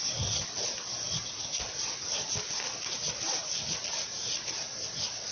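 Benchmade 940 Osborne folding knife shaving curls off a dry hazel stick: faint scraping strokes about once a second, with a sharper click about one and a half seconds in.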